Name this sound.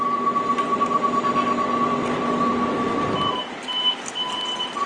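machine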